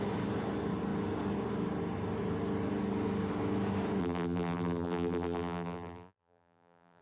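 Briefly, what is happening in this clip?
Small fishing boat's engine running steadily at cruising speed under a steady hiss of wind and water.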